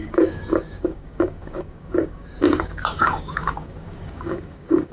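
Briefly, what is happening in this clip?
Close-miked crunching and chewing of baked terracotta clay pot pieces: sharp, crisp cracks at irregular intervals.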